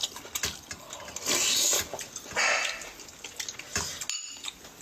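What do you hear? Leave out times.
Close-up eating sounds: chewing, lip smacks and slurps, with metal spoons clicking against bowls.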